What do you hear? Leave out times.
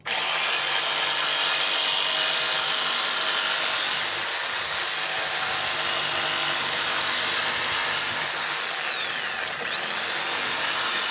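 Porter-Cable corded jigsaw trimming the edge of a wooden table top. It runs in four stretches.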